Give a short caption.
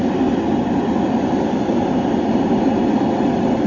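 Taiwanese-made 100,000 BTU propane wok burner running on high: a loud, steady rush of gas and flame.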